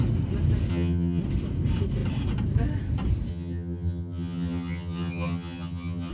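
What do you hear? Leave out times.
A tram running along, heard from inside the car: a steady low rumble of steel wheels on the rails, with short high wheel squeals here and there.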